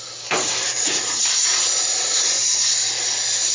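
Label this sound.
radiator bleed valve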